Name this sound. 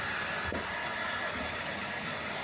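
hair dryer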